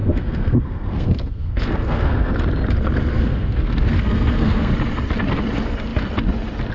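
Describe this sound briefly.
Wind rushing over the microphone during a ride down rough rock trail, with frequent short clattering knocks throughout.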